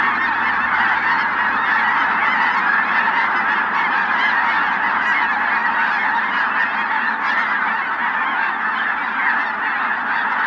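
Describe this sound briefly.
A large flock of Ross's geese calling together, a dense, unbroken chorus of honking that slowly grows louder.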